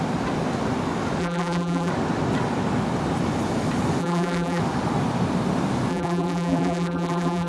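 Small GE 25-ton diesel switcher locomotive running as it creeps forward over the yard tracks: a steady, even noise with no distinct beats or changes.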